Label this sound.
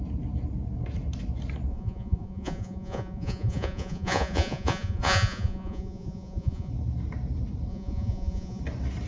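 screwdriver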